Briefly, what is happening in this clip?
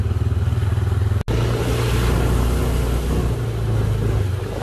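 Off-road vehicle engine running under way, its level rising and falling several times with the throttle.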